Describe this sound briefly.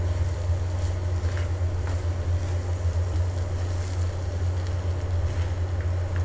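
A gas stove burner runs with a steady low roar, while a wooden spatula tosses cooked rice in a nonstick pan with a few soft scrapes and taps.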